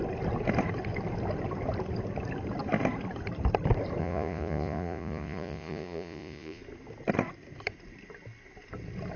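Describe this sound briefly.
Scuba regulator exhaust bubbles rushing and rumbling past the camera underwater, in long bursts with quieter gaps between breaths.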